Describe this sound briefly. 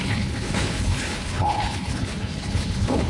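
Steady kitchen hiss with a faint hum, over which plastic-gloved hands stuffing tofu with shrimp filling make scattered soft clicks and rustles.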